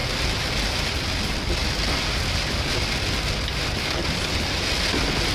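Heavy rain drumming steadily on a moving vehicle, heard from inside the cabin, with a low road and engine rumble underneath.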